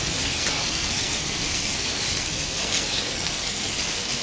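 Heavy rain falling steadily, an even hiss with no distinct hits or pauses.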